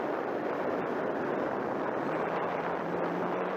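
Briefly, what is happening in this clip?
Onboard sound of an electric RC model airplane in flight: a steady rush of air over the wing camera.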